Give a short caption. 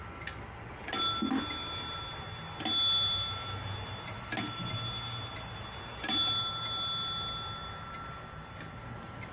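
Kiga Friese tail clock's bell striking as its hands are turned by hand.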